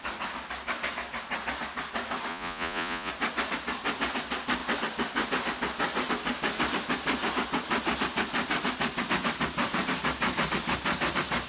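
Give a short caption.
Steam locomotive working hard with a train, its rhythmic exhaust beats growing steadily louder as it approaches.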